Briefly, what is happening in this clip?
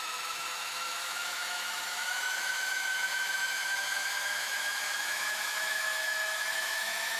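Small model helicopter's electric motor and spinning rotors making a steady high-pitched whine.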